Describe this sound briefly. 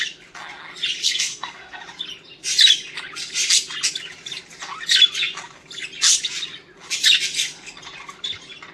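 Budgerigar chattering: a continuous run of short, sharp chirps and squawks, some much louder than others.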